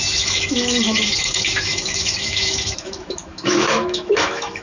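Water pouring from a jug into an aluminium pressure cooker packed with greens and potatoes, splashing steadily, then stopping about three seconds in. A couple of short knocks follow near the end.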